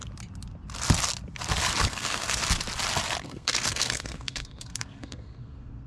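Crinkling and rustling of something being handled, in a few loud bursts from about half a second in to past the middle, with a few light knocks among them.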